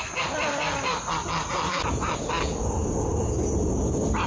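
Domestic geese honking in a quick run of short calls, then two more calls near the end. A low rumble comes in about two seconds in.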